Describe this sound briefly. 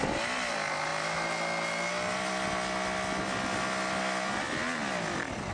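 Small engines of a go-kart and a garden tractor running hard under load in a tug of war.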